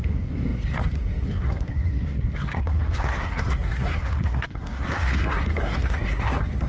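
Wind rumbling on the microphone, with a steady wet hiss and short sharp steps on wet paving about once a second.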